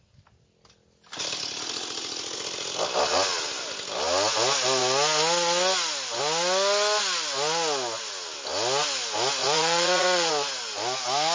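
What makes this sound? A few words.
chainsaw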